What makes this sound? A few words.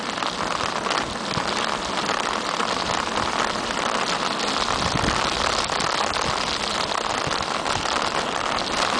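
bicycle tyres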